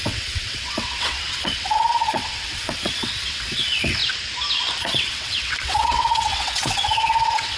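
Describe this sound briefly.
Parakeets calling.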